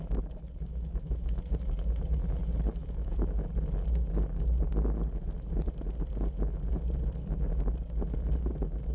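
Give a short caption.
Wind buffeting the microphone of a camera riding on a bicycle, over the steady crunch and rattle of the bicycle's tyres rolling on a loose gravel road.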